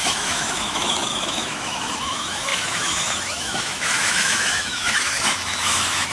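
Radio-controlled mega trucks racing on a dirt track: small motors whining, their pitch wavering with the throttle, over the scrabble of tyres on loose dirt, with a few short knocks.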